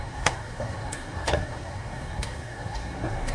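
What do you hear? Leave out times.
Hand screwdriver turning screws out of a metal frame cover: a run of irregular sharp clicks of the tip and screws on metal, over a steady low hum.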